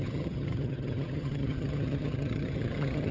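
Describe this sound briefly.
ATV (quad bike) engine heard close up from the riding machine, running under way with its pitch rising and falling in steps as the throttle changes.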